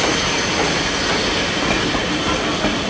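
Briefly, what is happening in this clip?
Steam train noise with a steady hiss that fades slowly.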